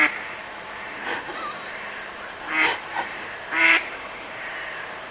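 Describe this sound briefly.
Mallard ducks quacking.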